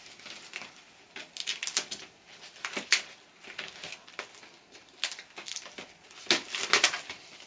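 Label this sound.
plastic sleeve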